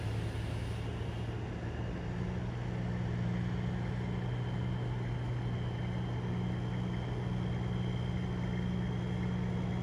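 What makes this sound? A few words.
truck engine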